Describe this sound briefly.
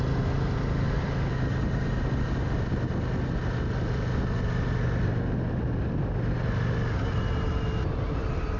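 Yamaha Virago V-twin motorcycle engine running at cruising speed under wind rush, heard from the rider's seat.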